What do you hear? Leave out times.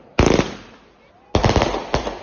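Aerial fireworks bursting.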